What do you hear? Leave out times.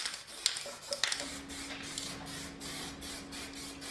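Aerosol spray paint can hissing steadily, with frequent short sharp clicks over the hiss.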